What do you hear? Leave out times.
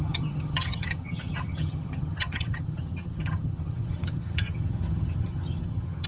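Metal hand tools clinking and clicking irregularly as a ratchet and ring spanner are worked on a timing-belt tensioner nut while the belt tension is set, over a steady low hum.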